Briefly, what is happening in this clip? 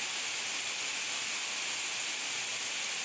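Steady heavy rain falling, a dense even hiss that does not change in strength.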